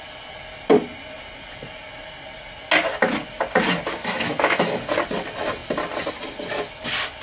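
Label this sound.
scraping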